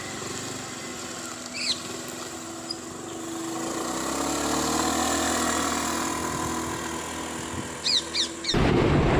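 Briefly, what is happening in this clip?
Small motor scooter engine running as it rides off, with birds chirping now and then.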